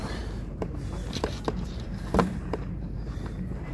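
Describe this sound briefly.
Handling noise: cloth rubbing and scuffing over the phone's microphone.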